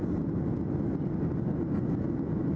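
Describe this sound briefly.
Steady low rumble of a Boeing 737-800 in its climb, from the cabin: the CFM56-7B engines and airflow heard from a window seat over the wing.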